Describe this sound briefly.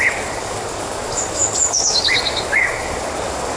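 Forest ambience.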